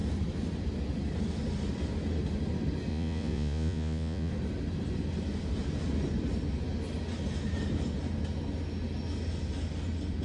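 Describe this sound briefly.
Empty coal hopper cars of a freight train rolling past: a steady low rumble of wheels on rail with some clatter.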